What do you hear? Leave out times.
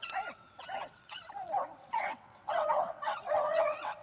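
A pack of beagles baying as they run a rabbit: many overlapping yelping, howling calls at once.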